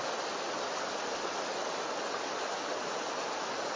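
Steady rush of a clear mountain river flowing over rocks.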